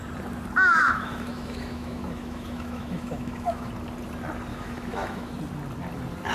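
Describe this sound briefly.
Bird calls.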